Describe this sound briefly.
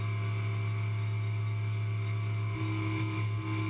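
CNC milling machine running while it machines a logo into the top of a metal part: a loud, steady hum with a strong low tone and several higher steady tones.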